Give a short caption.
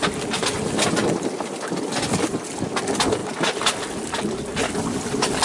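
Water sloshing and splashing against a boat's hull and an inflatable dinghy at sea, with irregular sharp splashes and clicks over a steady wash, and wind on the microphone.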